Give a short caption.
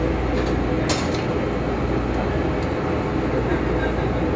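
Restaurant kitchen background: a steady low hum of kitchen equipment.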